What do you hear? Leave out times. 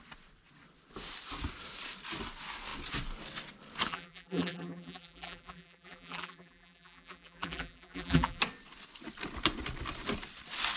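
Rustling and crinkling of dry leaves and debris, with scattered sharp clicks and knocks, as gloved hands handle a dusty dirt bike.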